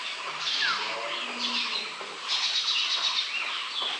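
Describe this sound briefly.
Many small birds chirping and tweeting at once in rapid, overlapping bursts of high, short notes.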